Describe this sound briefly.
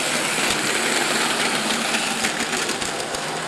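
Märklin model trains running on the layout: a steady whir of small electric motors with the rattle of wheels over the track, swelling louder and fading a few times.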